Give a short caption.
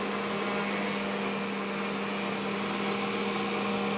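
Wood router with a carbide bit running steadily, carving a wooden hammer handle blank mounted in a lathe copier jig.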